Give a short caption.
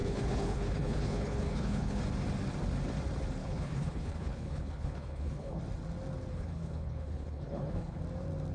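2017 Ford Mustang's engine heard from inside the car at track pace.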